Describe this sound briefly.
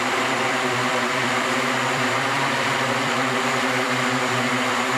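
SkyDrive SD-03 eVTOL hovering on its electric multirotor propellers: a steady, even drone-like hum of spinning rotor blades with a thin high whine above it.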